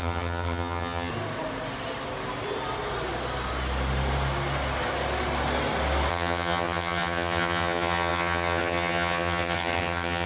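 KiHa 47-series diesel railcar pulling away from a station: a low diesel engine rumble that grows louder about three and a half seconds in as the train moves off, with a thin rising whine.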